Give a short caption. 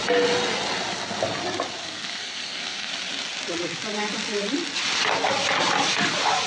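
Metal ladle scraping and knocking around a steel wok as the masala fries and sizzles over a high flame.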